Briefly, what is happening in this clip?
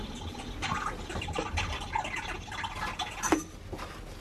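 An aerosol hairspray can sprays.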